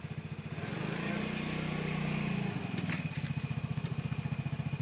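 Piaggio Fly scooter engine idling with a steady, even pulse. About a second in it grows louder for a second and a half, then settles back to idle.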